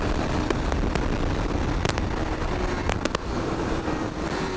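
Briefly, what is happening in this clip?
Bajaj Pulsar NS200 single-cylinder motorcycle engine running hard at full throttle during a drag run, with its note drifting in pitch. Heavy wind roar on the microphone sits over it and starts suddenly.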